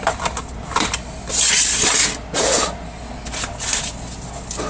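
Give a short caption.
Hands handling an unboxed smartphone, its coiled USB-C cable and its box.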